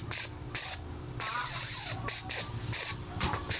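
A man hissing sharply through his teeth again and again, short and longer hisses at irregular intervals, reacting to the sting of being tattooed.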